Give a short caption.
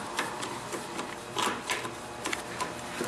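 Light, irregular metallic clicks and taps of a nut driver and small steel parts as the little bolt on the choke-cable clamp is fitted and tightened on a small engine's carburetor linkage.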